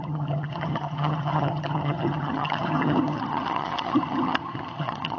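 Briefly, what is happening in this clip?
Underwater water noise around a snorkeler's camera.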